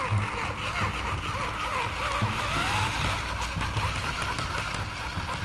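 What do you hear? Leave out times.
Small electric gear motors and plastic tracks of a tracked line-following robot whirring steadily as it drives along the line.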